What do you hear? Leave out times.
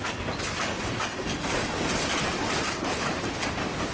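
Freight train's covered hoppers and tank cars rolling past close by: a steady rumble of steel wheels on rail, with many sharp clacks as the wheels cross rail joints.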